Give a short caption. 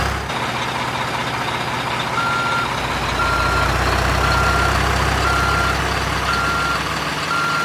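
Truck engine running with a steady drone.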